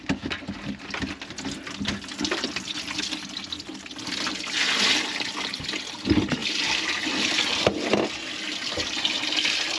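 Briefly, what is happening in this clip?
Clattering knocks.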